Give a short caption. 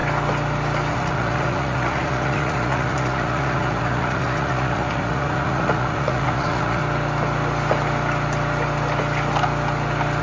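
High-pressure drain jetter running steadily, its engine-driven pump holding a constant pitch, with a few faint clicks over it.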